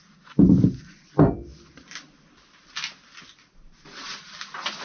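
Steel block knocking onto a wooden workbench twice, about half a second and one and a half seconds in, followed by faint rustling and handling sounds.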